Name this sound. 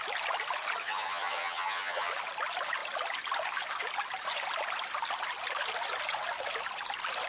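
river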